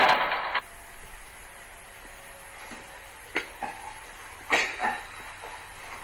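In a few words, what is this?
rattle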